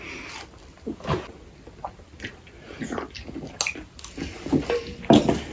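Close-miked chewing and mouth sounds of someone eating, with scattered small clicks. About five seconds in comes a sharp knock, the loudest sound, as an aluminium soda can is set down on the table.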